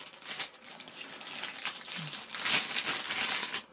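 Clear plastic bag crinkling and crackling as it is handled, loudest from about two and a half seconds in.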